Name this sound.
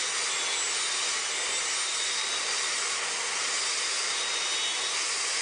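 die grinder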